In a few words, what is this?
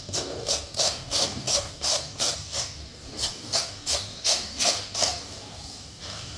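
vegetable shredder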